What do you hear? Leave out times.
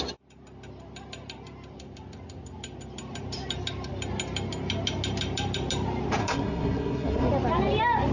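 Metal lathe slowly turning a welded truck drive shaft in its four-jaw chuck, with a rapid, regular mechanical ticking of gears.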